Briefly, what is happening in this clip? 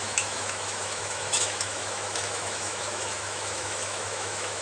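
Steady hiss with a low hum underneath, and now and then a short click or smack of hand-eating from a metal plate as rice is mixed and lifted by the fingers.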